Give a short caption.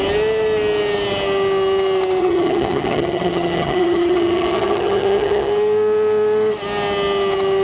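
Middleweight supersport racing motorcycle engine at high revs, heard from a camera mounted on the bike.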